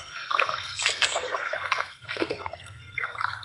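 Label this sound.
water splashing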